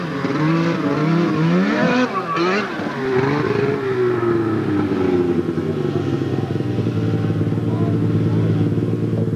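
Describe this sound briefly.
Snowmobile engine revved again and again in short rising bursts while the sled sits stuck in mud.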